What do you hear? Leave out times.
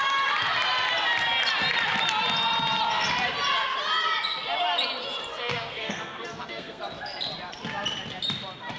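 Basketball being dribbled and bounced on a wooden gym floor during play, with players' voices calling out over it.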